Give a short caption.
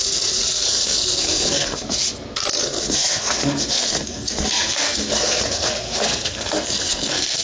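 Utility knife cutting through corrugated cardboard on a tabletop: a long, rasping scrape in several long strokes with brief pauses between them.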